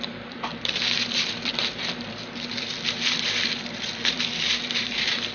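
Thin plastic toy-packet wrapper crinkling and crackling as it is opened and handled, starting about half a second in.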